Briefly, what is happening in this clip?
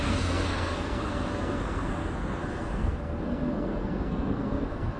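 Segway Ninebot F2 Pro electric scooter riding uphill: its motor whine slowly rises in pitch as the scooter gains speed, alongside a steadier higher whine, over heavy wind and tyre rumble on asphalt.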